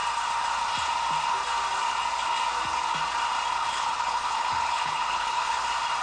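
Vacuum pump running steadily, with a strong steady hum and a faint low pulse about every two seconds, as it pumps the vacuum chamber down to about 0.1 atmospheres to degas the slime.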